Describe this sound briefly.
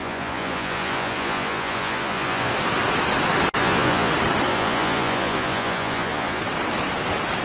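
Sea surf washing steadily, swelling and easing slowly in long surges.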